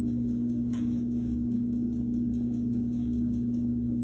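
Steady low electrical hum: one even tone with fainter lower tones beneath it, unchanging throughout, with a faint click about a second in.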